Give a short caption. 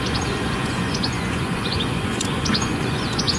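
Outdoor lakeside ambience.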